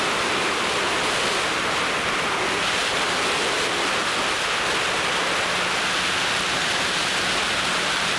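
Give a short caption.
Drone's motors and propellers humming steadily, heard on its own onboard microphone.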